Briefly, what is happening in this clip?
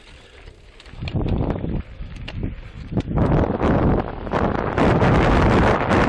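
Santa Cruz Bronson mountain bike rolling slowly over rock, with scattered knocks and rattles of the frame and chain.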